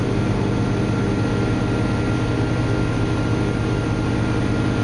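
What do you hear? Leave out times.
Cummins ISL9 diesel engine of a Nova Bus LFX city bus running steadily under way, heard from inside the passenger cabin as a continuous low drone with a thin steady whine above it.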